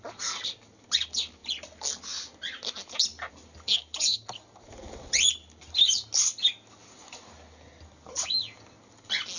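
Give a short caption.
Pet budgerigar and cockatiel chirping in many short, high calls.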